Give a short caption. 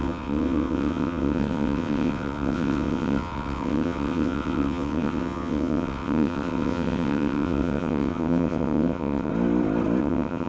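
Dirt bike engine under ridden load, revving up and down continually as the throttle is worked.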